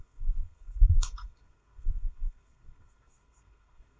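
Soft knocks and clicks of a stylus writing on a tablet, with one sharper click about a second in.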